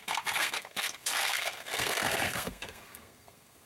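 Small metal single-ear crimp clamps clicking and rattling in a plastic compartment organizer box: a few separate clicks, then a dense rattle from about a second in that lasts about a second and a half.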